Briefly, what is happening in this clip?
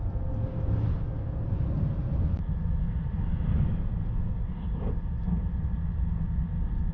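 Steady running noise of a 651 series limited-express electric train heard from inside the passenger car: a continuous low rumble of wheels on rail with a faint steady whine over it.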